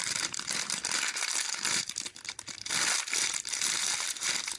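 Clear plastic packaging bag crinkling as a soft foam squishy toy is squeezed inside it, in a run of irregular squeezes with louder crackles around the middle.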